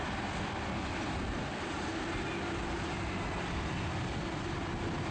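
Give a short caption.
Heavy earthmoving machinery at work.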